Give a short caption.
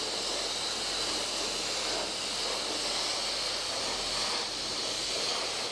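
Self-serve car wash pressure-washer wand on the rinse setting, blasting a steady hiss of water onto a dirt bike and the wet concrete floor.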